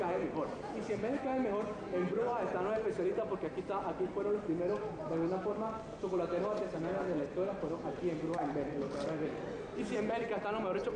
Brugge, België - Tourist guidance
Arentshuis. Tourist guidance in Spanish for many tourists, automatic speech repeated a thousand times. The guide voice reverberates on the brick facades of this small rectangular square.